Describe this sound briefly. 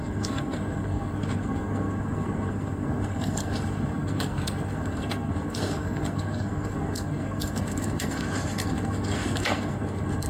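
Scissors snipping a printed bee sticker sheet a few times, with the sheet crinkling as it is handled, over a steady low hum.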